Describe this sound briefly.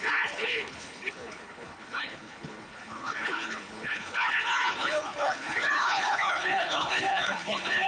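Distant, untranscribed voices of football players and spectators calling out and talking, coming and going in spells, over a steady outdoor background, with a few short sharp knocks.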